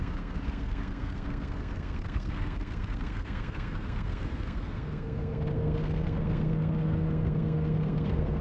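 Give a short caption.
Ski-Doo Expedition Xtreme snowmobile running steadily along a trail at speed, its engine note mixed with track and wind noise.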